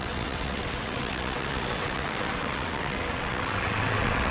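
Steady rumble and hiss of a tram running, heard from inside the car, with a low hum growing louder about four seconds in.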